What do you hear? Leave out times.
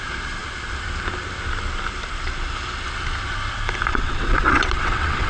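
Motorcycle riding on a wet road in the rain, heard from a helmet-mounted camera.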